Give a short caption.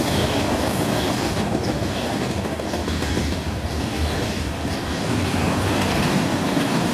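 A CN freight train's mixed cars (covered hoppers, tank cars and gondolas) rolling past close by: a steady rumble of steel wheels clacking over the rail joints, with a faint high wheel squeal.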